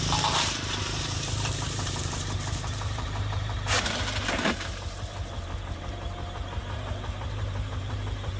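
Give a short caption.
Komatsu PC50 mini excavator's diesel engine running steadily with a low, even pulse while its clamshell grab scoops and dumps crushed stone.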